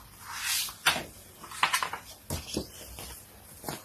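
Pages of a paperback picture book being turned and handled: a few soft paper rustles and light taps.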